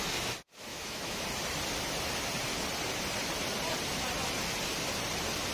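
Steady rush of a tall waterfall pouring down a rock face onto boulders, broken off for a moment just under half a second in.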